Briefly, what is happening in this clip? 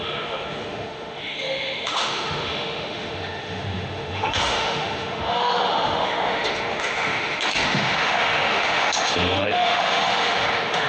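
Badminton rally.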